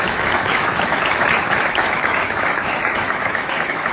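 Audience applauding: many people clapping at once, a dense, steady patter.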